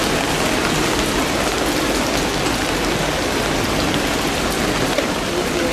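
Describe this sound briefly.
Steady rain falling on surfaces, an even hiss.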